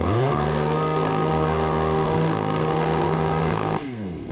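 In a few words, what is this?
brush cutter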